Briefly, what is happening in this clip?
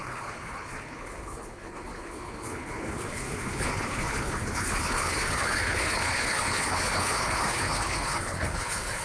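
Intercity coach's engine running as it pulls out and drives past close by.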